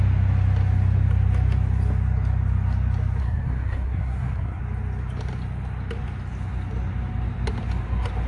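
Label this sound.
road traffic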